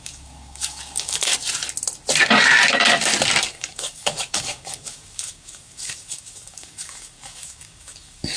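Purple slime made with kinetic sand being kneaded, stretched and pressed by hand, giving sticky crackles and clicks, with one louder stretch of noise about two seconds in that lasts just over a second.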